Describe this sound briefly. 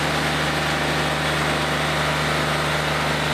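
Wood-Mizer LT40 Wide portable band sawmill running, its band blade cutting through a log: a steady engine drone under a constant sawing hiss.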